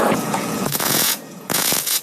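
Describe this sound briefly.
Metal tools and steel parts clinking, clattering and knocking while a wheel hub is worked off a steering knuckle's spindle.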